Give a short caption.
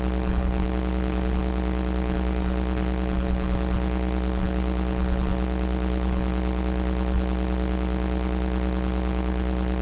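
Steady electrical hum with many overtones, unchanging throughout, with a few faint clicks.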